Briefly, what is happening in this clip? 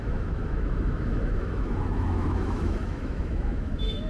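City street traffic.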